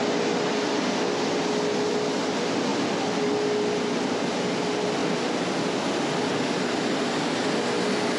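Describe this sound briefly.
Grain elevator conveyor running as field beans are unloaded onto the heap.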